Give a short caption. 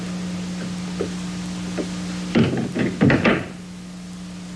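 A quick cluster of four or five knocks and thuds, with a few faint clicks before it, over a steady low hum.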